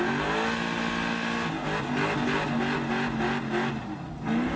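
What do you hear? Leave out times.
Pickup truck engines held at high revs during burnouts, rear tires spinning and squealing.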